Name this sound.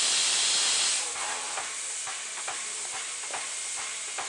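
steam locomotive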